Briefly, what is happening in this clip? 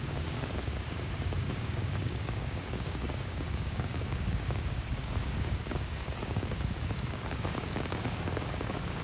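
Heavy tropical rain falling steadily on trees, lawn and a paved brick path: a dense, even hiss with a low rumble underneath.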